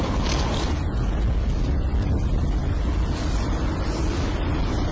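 Wind buffeting the microphone: a loud, steady low rumble that covers everything else.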